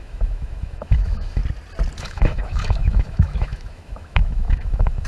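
River water sloshing and splashing against a swamped, capsized canoe, heard from right at the waterline, with irregular low surges and scattered knocks against the hull and gear.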